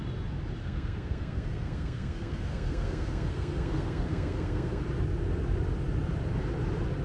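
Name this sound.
traffic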